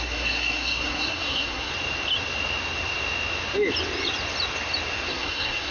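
Forest ambience: a steady high-pitched insect drone, with short high chirps scattered through it and one brief, louder, lower call about three and a half seconds in.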